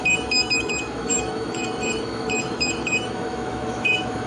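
Touchscreen control panel of a lipo laser slimming machine beeping as its buttons are tapped: about a dozen short, high beeps in an uneven run, then one more near the end, over a steady low hum.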